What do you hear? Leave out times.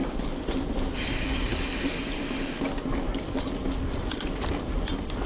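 Bicycle being ridden along a road.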